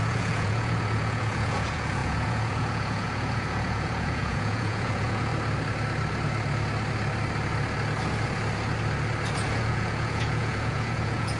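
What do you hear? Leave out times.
Case IH Farmall 95C tractor's diesel engine running steadily as its front loader works a manure grapple into a pile and lifts a load.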